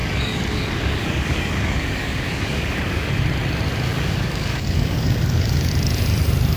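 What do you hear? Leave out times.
Steady road traffic noise from motor vehicles crossing a road bridge: a continuous low rumble with a hiss above it.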